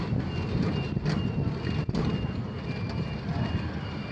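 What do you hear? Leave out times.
Rumble and rattling of an open three-wheeled rickshaw riding over a town street.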